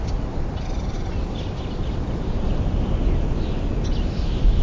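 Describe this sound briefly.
Mountain ambience.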